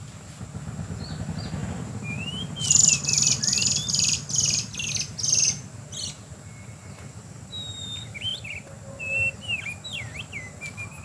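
Oriental magpie-robins calling: six harsh, rasping notes at about two a second, mixed with short rising whistles, then a few scattered whistled notes and slurs near the end. A faint steady high insect drone runs underneath.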